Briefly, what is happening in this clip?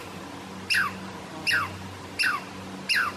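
Douglas squirrel giving its alarm call.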